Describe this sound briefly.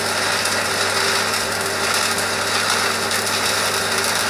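A welding machine hums steadily.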